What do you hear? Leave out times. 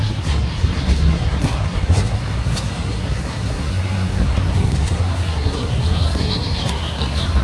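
Outdoor ambience.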